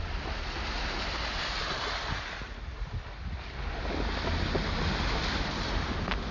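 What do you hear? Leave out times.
Chevrolet truck driving slowly through muddy puddles on a dirt trail, heard from inside the cab.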